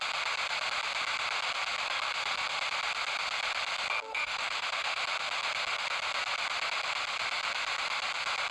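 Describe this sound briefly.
Steady hiss of radio static from a P-SB7 spirit box scanning through stations, played through an external speaker.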